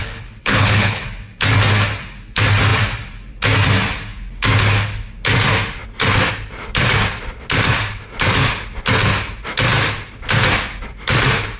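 Row of small push-pull solenoids, switched by an Arduino relay board, firing in turn: sharp clacks about two a second, each with a short ringing tail. The clacks stop near the end and a steady high-pitched tone runs for about three seconds.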